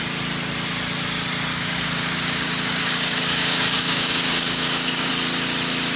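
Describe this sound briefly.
John Deere 8400 tractor's engine running steadily under a loud, even rushing hiss of air from the John Deere 1990 air seeder's fan.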